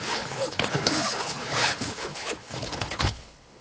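A soft suitcase's zipper being pulled open, then fabric rustling and a few soft thumps as clothes are lifted out of the case.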